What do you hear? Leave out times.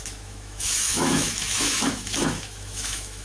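Egg-coated bread frying in margarine in a non-stick pan, sizzling, while a metal spatula scrapes and knocks against the pan as the bread is folded, turned and lifted out.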